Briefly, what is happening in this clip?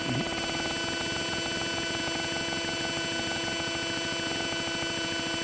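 Steady electrical hum and whine, several fixed tones over a hiss.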